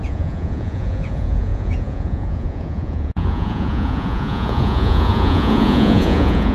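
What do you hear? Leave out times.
Street traffic: cars driving past on the road alongside.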